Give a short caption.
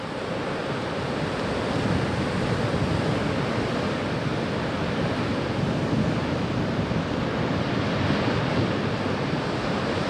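Ocean surf.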